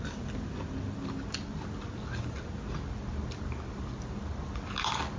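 A person eating with the fingers and chewing food: faint chewing with a few small clicks, and one louder sharp sound about five seconds in.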